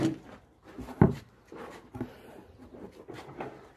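Plastic basins knocking and clunking as they are taken down from a wooden rack. There is one loud, sharp knock about a second in and lighter knocks later.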